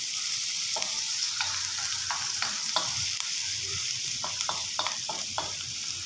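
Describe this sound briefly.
Sliced onions with ginger-garlic paste sizzling in hot oil, a steady hiss that slowly fades.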